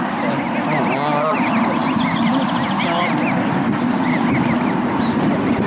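A Canada goose honking, with one loud call about one and a half seconds in, among short high chirps that repeat throughout.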